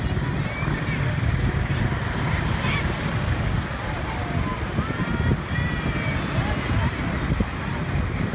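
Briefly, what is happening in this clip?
Steady rumble of motorbike traffic heard from among the moving traffic, with indistinct voices of passers-by mixed in.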